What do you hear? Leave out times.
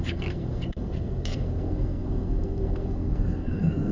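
Steady low rumble of a car's engine and tyres heard from inside the cabin while driving slowly, with a few scattered light clicks and ticks.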